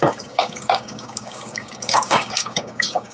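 Thick tomato sauce plopping into a stainless saucepan as it is scraped out of a plastic tub with a wooden spoon: a string of short wet plops that thins out after about a second and a half, followed by a few faint scrapes and taps.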